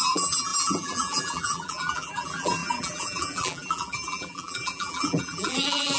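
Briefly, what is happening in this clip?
Bells on a flock of Kangal sheep clinking and ringing as the animals move about.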